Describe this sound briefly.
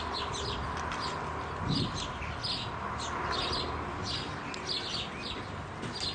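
House sparrows chirping.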